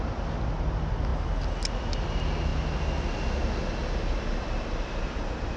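Steady outdoor rush of a small flowing creek, with wind rumbling on the microphone and a few light clicks.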